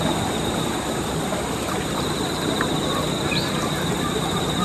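Steady outdoor background noise with a continuous high, rapidly pulsing buzz running under it.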